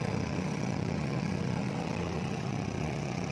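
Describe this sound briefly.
Small single-cylinder petrol engine running steadily at constant speed, driving a grass chopper's cutting drum as it shreds grass stalks.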